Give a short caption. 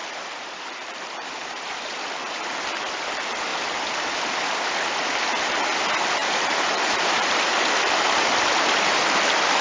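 Fast-flowing mountain creek rushing over rocks.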